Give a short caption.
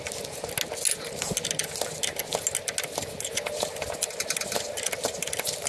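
Ratchet and spanner working the bolt on a Suzuki SV650's gear-shift linkage.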